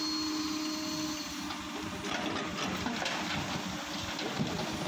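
Hydraulic excavator's diesel engine running steadily, and about two seconds in a bucketful of soil pours into a steel dump-truck bed with a clattering rush lasting a second or so.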